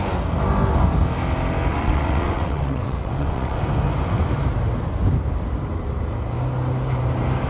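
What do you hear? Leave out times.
Motorcycle engine under way, heard from the rider's seat.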